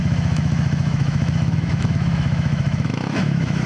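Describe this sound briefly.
Honda PCX 150 scooter's single-cylinder engine running through a TZM Project STD SS Pro stainless aftermarket exhaust with the dB killer removed, idling with a few light throttle blips.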